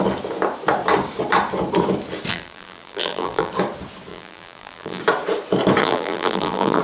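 Dog chewing and gnawing: irregular clicking and scraping of teeth, coming in spells with short pauses.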